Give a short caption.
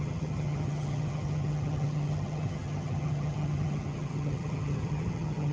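Diesel generator set's engine running steadily at constant speed, a continuous low hum.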